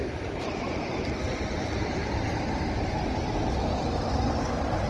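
A passenger train rolling past as a steady rumble of coach wheels on the track. The trailing Class 47 diesel locomotive, with its Sulzer 12LDA28 engine running, draws near in the second half and the rumble grows a little louder.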